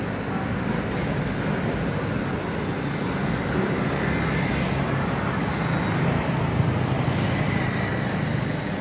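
Steady low rumble of road traffic and heavy diesel engines, a little louder about five and a half to six and a half seconds in.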